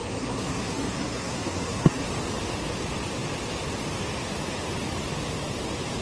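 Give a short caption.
Steady rushing noise.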